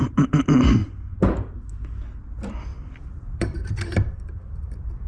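Metal tools and parts being handled on a workbench: clinks and clattering knocks, the loudest a single sharp knock about 1.2 seconds in, and another cluster of clinks around three and a half seconds in.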